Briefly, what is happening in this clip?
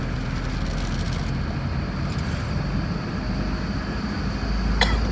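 Car engine and road noise heard from inside the cabin while driving, a steady low rumble with a few brief knocks.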